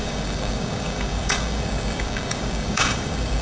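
Computer keyboard being typed on: faint key taps and two sharp key strikes about a second and a half apart, the second louder. The two strikes are the Enter key running two commands.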